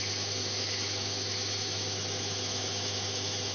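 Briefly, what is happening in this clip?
Belt grinder with an 80-grit belt running steadily while a steel twist drill bit is sharpened on it.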